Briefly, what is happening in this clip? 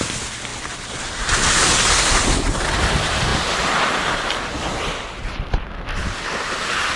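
Skis hissing and scraping over snow in surges that rise and fall with the turns, with wind rushing over the microphone.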